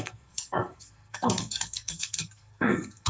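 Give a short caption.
Computer keyboard being typed on: quick, irregular runs of loud key clacks, as text is typed and deleted.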